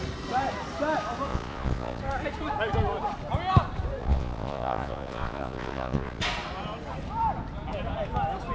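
Footballers' voices calling and shouting across an outdoor five-a-side pitch, with several sharp knocks of a football being kicked; the loudest knock comes about three and a half seconds in.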